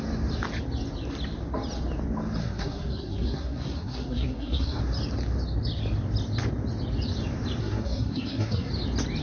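Small birds chirping in quick, repeated short notes over a low, steady background rumble, with a few sharp clicks.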